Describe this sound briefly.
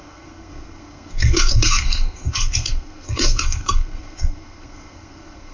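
Rapid clicking and tapping of computer input at a desk, with dull thumps under the clicks. The clicks come in two clusters.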